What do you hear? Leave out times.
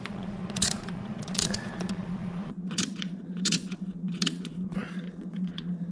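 Socket ratchet clicking in short runs as worm-drive hose clamps on the radiator hoses are tightened, over a steady low hum.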